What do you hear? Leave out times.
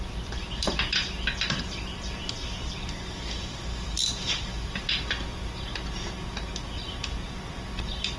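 Wrench removing the starter mounting bolts on a Can-Am Outlander engine: faint, scattered light metallic clicks and taps, a few sharper than the rest.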